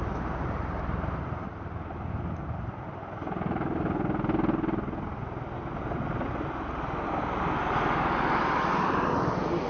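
Bell Boeing V-22 Osprey tiltrotor in helicopter mode, its proprotors and turboshaft engines running as it hovers low and settles onto the airfield. A steady rushing rotor noise, with a higher engine whine building in the last two seconds.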